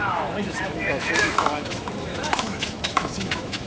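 One-wall handball rally: a run of sharp smacks as the small rubber ball is struck by gloved hands and rebounds off the concrete wall and the court surface, coming thick and fast in the second half.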